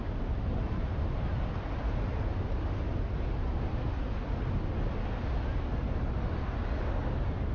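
Steady rush of Niagara Falls' falling water, with wind buffeting the microphone.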